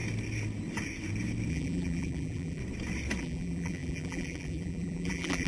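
Ultra4 race car's engine running hard at speed, its pitch holding steady with brief small dips, heard from inside the car. Occasional sharp clicks and knocks from the car rattling over rough ground.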